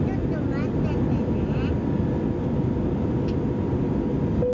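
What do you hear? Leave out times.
Steady jet-engine and airflow noise heard inside the cabin of an Airbus A320-200 on final approach, with a Japanese cabin announcement over it.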